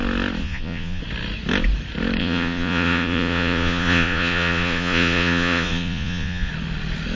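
Dirt bike engine being ridden hard, its revs rising and falling again and again as the throttle is worked, heard close up from the rider's helmet camera.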